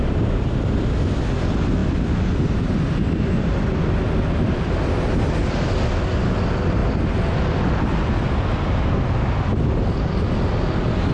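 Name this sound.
motorcycle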